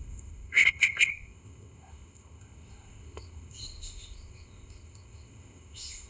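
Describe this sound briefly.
Yellow-vented bulbul calling.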